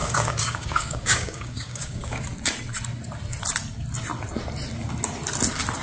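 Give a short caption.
Dachshund puppies suckling from their standing mother: faint, irregular wet smacking and clicking.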